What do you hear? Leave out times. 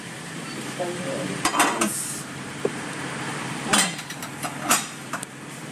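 Irregular sharp metallic clinks and knocks of a socket and pipe extension bar being fitted and worked on a lower control arm mounting bolt, over steady workshop background noise.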